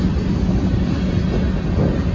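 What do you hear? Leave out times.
Freight train of covered hopper cars rolling steadily past, its wheels rumbling on the rails.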